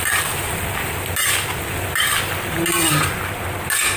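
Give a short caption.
Metal spatula scraping and tossing chicken breast and bitter gourd around a stainless steel wok, eight or so sharp scrapes at irregular intervals, over the low sizzle of the stir-fry cooking.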